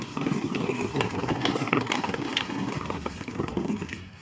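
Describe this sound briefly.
Cloth rustling and crackling as a bedsheet and pillow are spread and smoothed over a charpai, a wooden rope-strung bed.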